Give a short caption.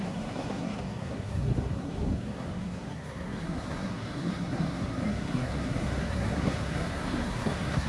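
Heavy diesel goods trucks crawling through deep mud and standing water, their engines running under load with a continuous low rumble.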